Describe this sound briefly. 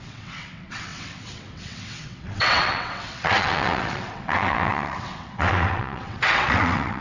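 A mason's trowel knocks sharply against cement and the metal chamber frames while mortar is being set.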